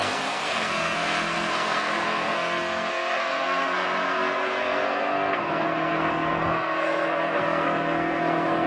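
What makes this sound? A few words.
car engine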